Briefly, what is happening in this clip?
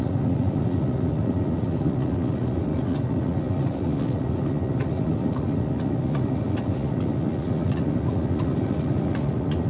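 A steady low hum with scattered light clicks and taps of a whisk and mixing bowl while thick cake batter is poured into a metal baking pan.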